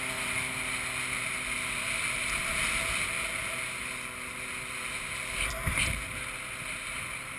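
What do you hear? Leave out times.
Wind rushing over the microphone with the steady drone of a circling Pitts aerobatic biplane's propeller engine.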